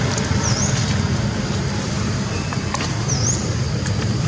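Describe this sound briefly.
Outdoor ambience of a steady low rumble like distant road traffic.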